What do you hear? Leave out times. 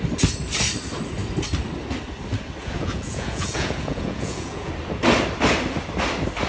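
MEMU electric train running on the rails, heard from an open doorway: a steady rumble of wheels and carriage with clatter.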